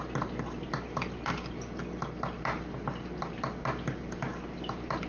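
A metal utensil clinking against a small glass bowl as thick brown gravy is stirred, in quick irregular clicks, several a second.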